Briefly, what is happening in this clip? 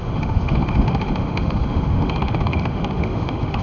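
Wind buffeting the boat-mounted camera's microphone.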